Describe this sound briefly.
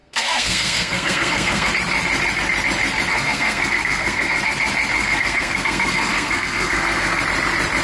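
Two short clicks.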